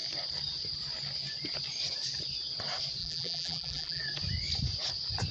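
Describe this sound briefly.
Insects chirring steadily at one high pitch, with footsteps on a grassy dirt trail and a few short bird chirps.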